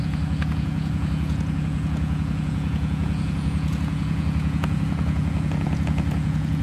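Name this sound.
motor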